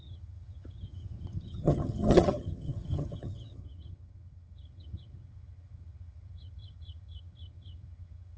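Small birds chirping in short, high repeated notes, with a quick run of about six chirps near the end, over a low wind rumble. About one and a half seconds in, a louder burst of noise with a low hum lasts about a second and a half.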